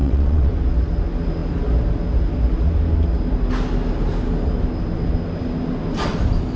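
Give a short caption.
City street traffic: a heavy vehicle's engine runs with a steady low rumble throughout.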